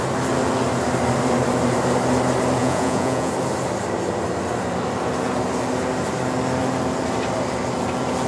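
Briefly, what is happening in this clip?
A pack of Rotax Micro Max cadet karts' 125cc two-stroke engines racing past, several engine notes overlapping and rising and falling in pitch.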